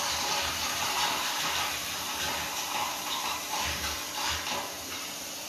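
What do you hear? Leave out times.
Homemade vertical auger grain mixer running on its 2.2 kW three-phase electric motor: a steady hiss of grain churning in the tank and pouring out through the discharge chute.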